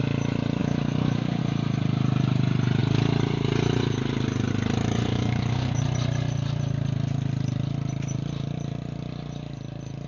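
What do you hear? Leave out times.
Homemade three-wheeled cargo cart's Honda Supra motorcycle engine, a four-stroke single, running under load, its revs rising and falling as it pulls along a rough track.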